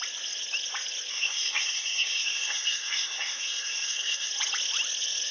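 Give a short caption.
Nighttime chorus of insects and frogs.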